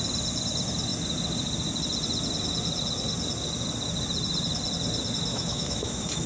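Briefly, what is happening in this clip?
Insects calling.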